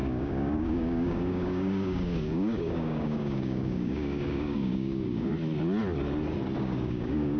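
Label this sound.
motorcycle engine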